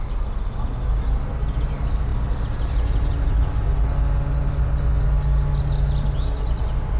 all the mornings of the ... - mar 5 2013 tue